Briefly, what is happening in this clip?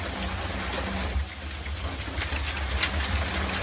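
Low-speed plastic shredder running under load: a steady low motor drone while the blades chew through plastic scrap and rope with irregular sharp cracks and snaps.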